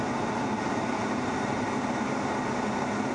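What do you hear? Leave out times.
Steady cockpit noise of an F-16 on its takeoff roll and climb-out, heard from inside the closed canopy: the jet engine running at high power under a dense rushing hiss.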